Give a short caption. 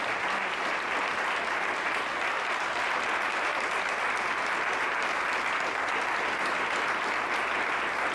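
Audience applauding.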